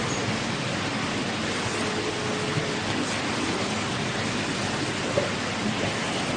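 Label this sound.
noise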